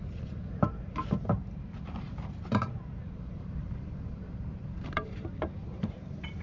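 Clinks and knocks of old metal items being picked up and handled among junk on a table, some with a brief metallic ring, over a steady low hum.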